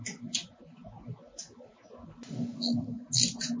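Light metallic clicks and scrapes as bolts are fitted into the spindle's air cylinder by hand: a few isolated ticks, then a quicker run of clicks in the last second or so. A steady low hum runs beneath.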